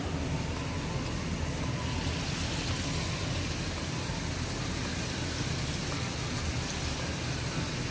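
Steady low rumble with a light hiss as chicken fries in oil in a pot on the stove, and a short clatter near the end.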